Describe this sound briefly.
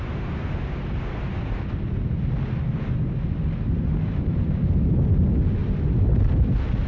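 Heavy wind buffeting on the camera's built-in microphone while riding a 1997 Honda VFR750F, with the bike's V4 engine heard faintly underneath.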